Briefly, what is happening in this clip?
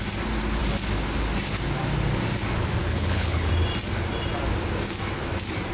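Stick (arc) welding of a square steel tube frame to a steel plate.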